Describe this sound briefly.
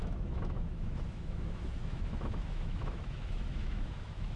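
Suzuki Jimny driving off-road: a steady low rumble of engine and vehicle noise with wind on the microphone, and a few light knocks.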